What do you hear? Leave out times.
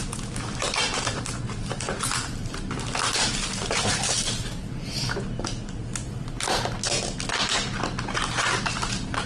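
Plastic wrapping of a trading-card box being torn open and crinkled.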